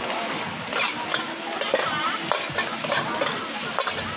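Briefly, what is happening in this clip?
Rice frying and sizzling in a hot wok as it is stirred and tossed with a metal ladle, which scrapes and clinks against the pan.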